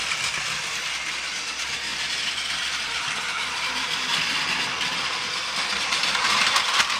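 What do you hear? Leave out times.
Battery-powered Plarail toy Shinkansen running on plastic track, its small motor and gears whirring and wheels clattering.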